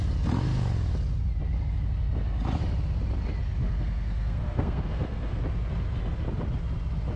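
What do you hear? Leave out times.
Harley-Davidson Road Glide's Milwaukee-Eight V-twin engine running under way.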